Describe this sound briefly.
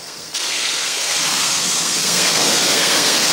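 Harrier jump jet's engine roar, heard as a steady rushing noise.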